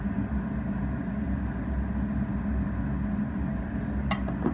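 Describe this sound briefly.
A steady low hum.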